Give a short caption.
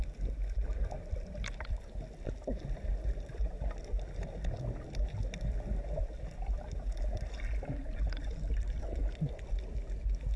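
Muffled underwater sound through a GoPro's waterproof housing: a constant, fluctuating low rumble of water moving around the camera, with gurgling and scattered small clicks and knocks.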